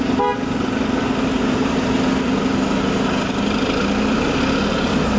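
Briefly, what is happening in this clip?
Engine of a CNG-powered New York City transit bus running with a steady drone as the bus pulls away from the curb.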